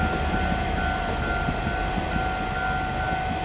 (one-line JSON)
{"title": "Zuoying - Level crossing", "date": "2012-03-03 15:29:00", "description": "Warning tone, Train traveling through, Traffic Noise, Rode NT4+Zoom H4n", "latitude": "22.68", "longitude": "120.30", "altitude": "7", "timezone": "Asia/Taipei"}